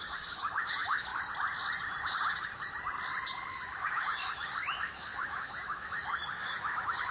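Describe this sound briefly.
Dense night chorus of frogs calling at a pan: many overlapping short clicking calls, with a higher pulsing chorus above them.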